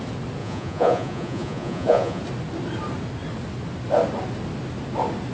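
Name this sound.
puppy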